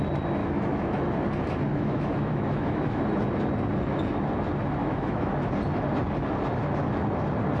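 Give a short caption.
Tram running along the street, heard from inside the car: a steady rumble of wheels on rails with a low, even hum underneath.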